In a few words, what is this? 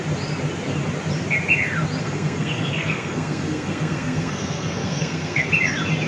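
bird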